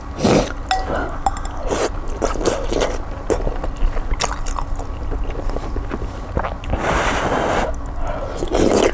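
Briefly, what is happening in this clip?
Close-miked eating of wontons in chili-oil soup: chewing and biting with wet mouth smacks, and broth sipped from the bowl in a few longer noisy draws.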